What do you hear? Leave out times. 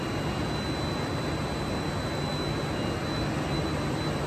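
A PP tape extrusion line running: steady machine noise from its motors and fans.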